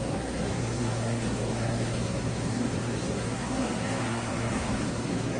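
Volumetric concrete truck running its mixing auger, discharging concrete into a concrete pump's hopper. The machinery makes a steady, even diesel drone with a low hum and does not change.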